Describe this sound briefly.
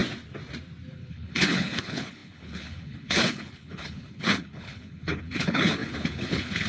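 Excavator grapple crushing and dropping scrap metal wreckage: a series of loud, irregular metallic crashes and crunches, about six in all, over the steady low running of the excavator's diesel engine.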